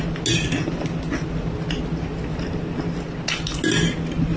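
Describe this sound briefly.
Metal fork clinking and scraping against a ceramic plate as pieces of fried tofu are picked up, in scattered sharp clicks with gaps between.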